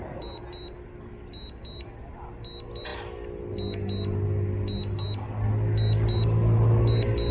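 DJI RC-N1 remote controller beeping in short pairs about once a second, its alert while the drone flies a low-battery return to home. A low steady hum comes in about halfway through and grows louder.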